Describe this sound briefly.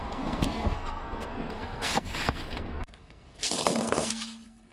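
Car tyre rolling onto and crushing small objects on asphalt: a long stretch of crunching and crackling with many sharp cracks.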